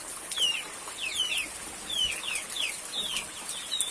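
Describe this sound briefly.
Chicks peeping over and over, many short high chirps that fall in pitch.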